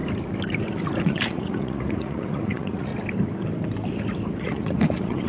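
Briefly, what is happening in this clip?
Small outrigger boat's engine running at a steady pitch, with water splashing along the hull and scattered small knocks.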